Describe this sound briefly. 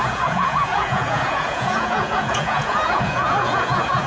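Laughter starting suddenly: several overlapping voices snickering and chuckling, which keeps going steadily.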